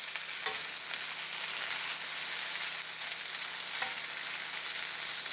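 Pad thai of rice noodles, shrimp and chicken sizzling steadily in a hot nonstick pan while being tossed with a spatula and fork, with a couple of light utensil taps against the pan.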